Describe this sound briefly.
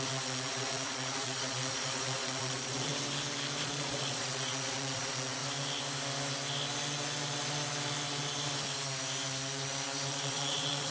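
Multirotor drone motors and propellers running steadily in a hover, a droning hum whose pitch wavers slightly as the motors adjust, with a thin high whine above it.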